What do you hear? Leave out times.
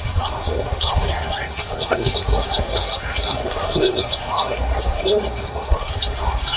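Chicks peeping in short high chirps and a mother hen clucking as they forage, over a steady low rumble.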